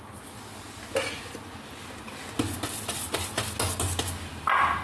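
Light knocks and clinks from a heavy frying pan as a ball of semolina harcha dough is pressed flat in it by hand: a cluster of quick taps past the middle and one louder knock near the end.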